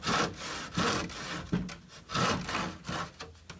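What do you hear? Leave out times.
Handsaw cutting across the ends of reclaimed wood boards to trim them flush.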